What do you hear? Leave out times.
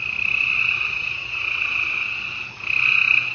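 Chorus of gray treefrogs: overlapping trilled calls from several males, almost without a break.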